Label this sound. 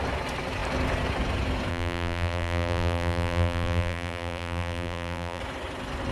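truck engine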